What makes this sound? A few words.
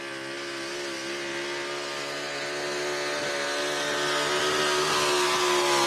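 truck engine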